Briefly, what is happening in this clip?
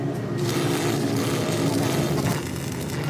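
Gas cutting torch burning through the sheet steel of a truck cab: a hissing rush that eases off and comes back a few times.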